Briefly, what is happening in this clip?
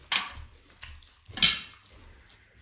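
Close-up eating sounds at a meal.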